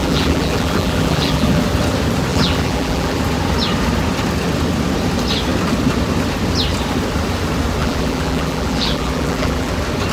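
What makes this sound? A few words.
thunder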